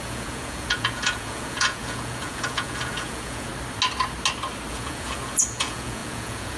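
Irregular light metallic clinks and ticks of hand tools and bolts as transmission mounting bolts go back in by hand. A few clinks ring briefly, the sharpest about one and a half, three and a half and five seconds in, over a steady low hum.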